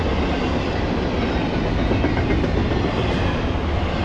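Norfolk Southern double-stack intermodal freight train passing fast: a loud, steady rumble of steel wheels rolling on the rails under the loaded container well cars.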